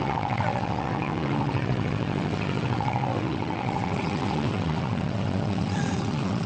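Enclosed lifeboat's engine running with a steady drone.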